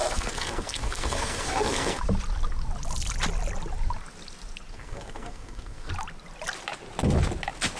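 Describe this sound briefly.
Canoe being paddled: a wooden paddle dipping and pulling through the water alongside the hull, stroke after stroke.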